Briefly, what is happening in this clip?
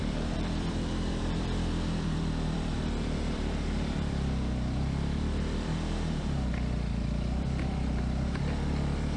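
Suzuki Gixxer motorcycle engine running steadily in first gear as the bike is ridden slowly along a trail.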